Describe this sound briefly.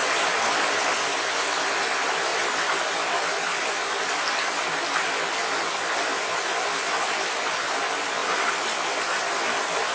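Shallow, rocky stream rushing and rippling over stones.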